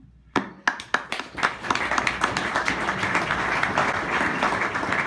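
Audience applause: a few scattered claps about half a second in, swelling quickly into steady clapping from many hands.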